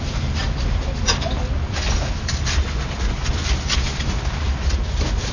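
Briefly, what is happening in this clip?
Busy street ambience: a steady low rumble with scattered clatters and knocks throughout.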